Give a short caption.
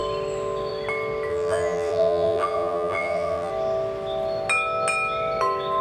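Six-tube aluminium-alloy wind chime (44 mm tubes, 5 mm walls) being struck irregularly by its central striker.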